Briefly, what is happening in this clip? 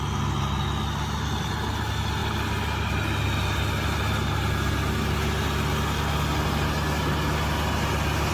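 Kubota M6040SU tractor's four-cylinder diesel engine running under load while it drives a rotary tiller through wet mud.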